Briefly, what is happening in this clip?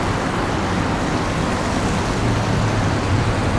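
Street traffic.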